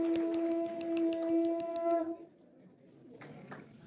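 Conch shell (shankha) blown in one long, steady note that stops abruptly a little over two seconds in, followed by quieter room noise.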